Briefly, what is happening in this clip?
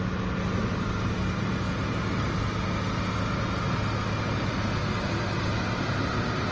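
Cat D6H Series II bulldozer's six-cylinder diesel engine running steadily while the dozer pushes dirt.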